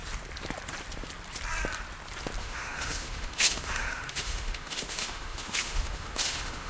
Kalamaja park (former cemetery) - A sonic walk and deep listening to Kalamaja 2 (from Kai Center)
Recorded with a Zoom H4N Pro, pointed at the ground while walking together with 17 other people
A sonic walk and deep listening to Kalamaja - organised by Kai Center & Photomonth, Tallinn on the 3rd of November 2019.
Elin Már Øyen Vister in collaboration with guests Ene Lukka, Evelin Reimand and Kadi Uibo.
How can we know who we are if we don't know who we were?... History is not the story of strangers, aliens from another realm; it is the story of us had we been born a little earlier." - Stephen Fry